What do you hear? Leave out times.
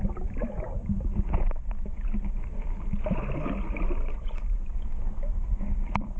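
Muffled underwater sound of a camera moving through water: a steady low rumble with gurgling and many small clicks and knocks.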